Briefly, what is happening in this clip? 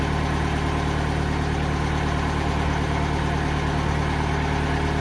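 TimberKing 2000 bandsaw mill's engine running steadily at a low speed.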